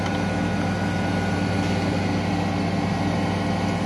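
A machine running steadily, heard as a low, even engine-like drone with no change in speed.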